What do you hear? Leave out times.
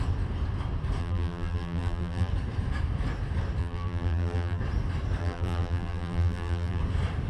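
Freight train wagons rolling steadily past, wheels clattering over the rails.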